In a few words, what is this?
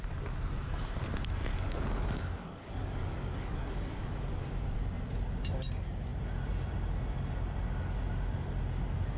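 truck engine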